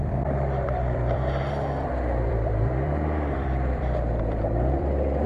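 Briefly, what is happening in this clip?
Lada Niva engine revving under heavy load, its pitch repeatedly rising and falling as the 4x4 pushes through deep water and mud, with a steady wash of splashing and churning.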